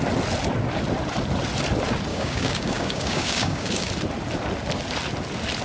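A steady, dense rushing noise, heaviest in the low end, easing slightly near the end.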